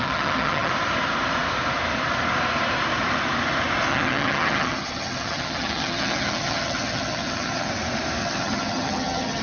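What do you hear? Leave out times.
Airbus H135 trauma helicopter starting up: the turbine whine rises steadily in pitch while the engine and rotor noise grows louder.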